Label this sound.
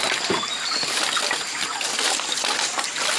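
bamboo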